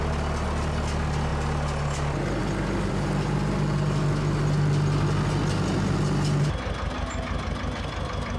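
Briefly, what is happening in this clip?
Diesel farm machinery running.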